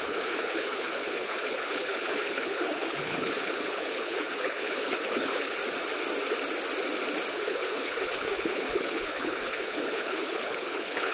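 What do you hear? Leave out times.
Steady rush of stream water under a constant high drone of insects.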